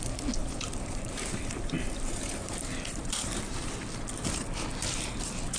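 People eating a dry snack mix of puffed rice, sev and crisp puri by hand, with close-up crunching and chewing and the crackle of fingers working through the mixture. One louder crunch comes about three seconds in.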